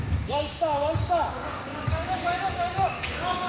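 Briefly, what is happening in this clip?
A basketball bouncing on a hardwood court in a large, echoing sports hall: a run of short low thuds through most of the stretch, with players' and spectators' voices at intervals.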